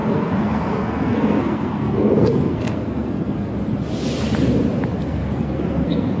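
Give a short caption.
Steady low drone of a plane flying overhead.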